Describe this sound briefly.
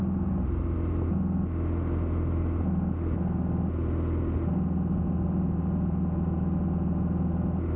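Motorcycle engine running steadily while riding at road speed, its low note wavering a little several times as the throttle changes.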